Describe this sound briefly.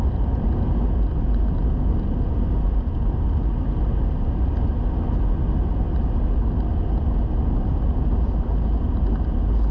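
Steady low rumble of a vehicle driving along a gravel dirt road: tyre and road noise mixed with engine drone, with a few faint ticks.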